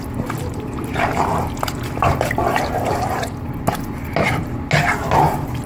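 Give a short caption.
Wooden spoon stirring a thick chicken-and-gravy mixture in a pot, with soft wet sloshing and several short sharp knocks of the spoon scattered through.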